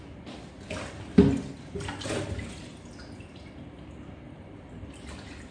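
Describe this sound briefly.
Hands washing something in a metal basin in a stainless steel sink: water splashing and dripping, with a few sharp knocks and clatters of the basin and kitchenware.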